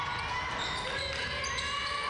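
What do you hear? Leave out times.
A basketball bouncing on a gym court during play, among many short high squeaks and voices.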